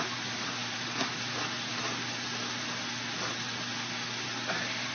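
A fork scraping through roasted spaghetti squash, pulling the flesh into strands: a few faint scrapes over a steady hiss and a low hum.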